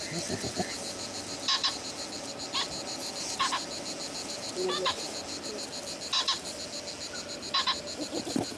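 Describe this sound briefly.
A steady high insect buzz.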